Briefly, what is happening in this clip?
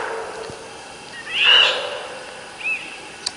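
Roe buck barking.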